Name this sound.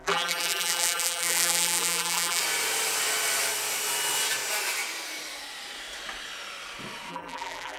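circular saw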